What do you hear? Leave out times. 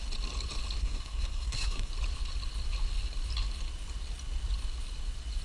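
Kayak paddling on calm water: the paddle dips and drips, and water laps at the hull as the kayak glides, over a steady low rumble.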